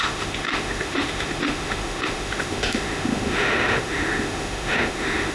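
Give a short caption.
Close-up eating sounds.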